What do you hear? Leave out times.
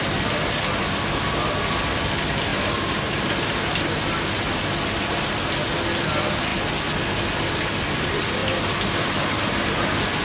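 A cleaver chopping fish on a thick wooden chopping block.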